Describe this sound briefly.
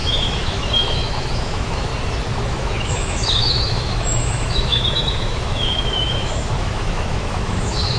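Outdoor nature ambience: a steady background hiss with small songbirds chirping and calling on and off throughout.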